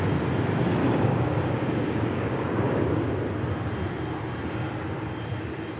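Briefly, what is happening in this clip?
Jet airliner engines.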